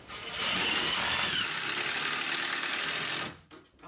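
Cordless drill driving screws into a timber frame: the motor runs for about three seconds, its pitch rising and falling, stops, and starts again near the end.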